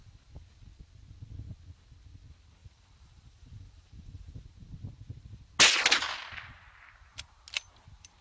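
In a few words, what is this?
rifle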